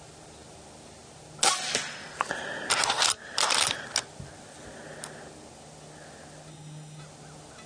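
Umarex Zelos .22 PCP air rifle firing a single shot, a sharp crack about a second in. About a second later comes a quick run of mechanical clicks and clacks as the action is cycled for the next pellet.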